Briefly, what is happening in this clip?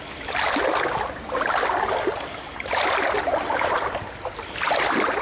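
Wading through shallow muddy floodwater.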